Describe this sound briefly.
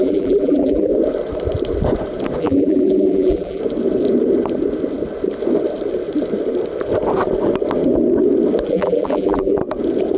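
Muffled water rush and gurgling picked up by a camera underwater while snorkeling.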